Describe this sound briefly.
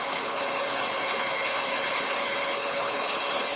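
Benchtop thickness planer fitted with a Shelix helical cutterhead running steadily with a whine while short wood pieces are fed through one after another, surfacing their faces.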